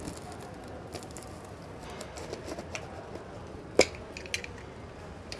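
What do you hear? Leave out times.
Box cutter blade slitting plastic packing tape along the seam of a cardboard carton: scattered short scratchy clicks and crackles of tape and cardboard.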